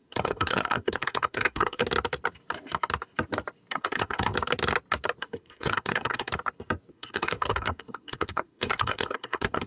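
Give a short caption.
Fast typing on a Colorreco mechanical keyboard.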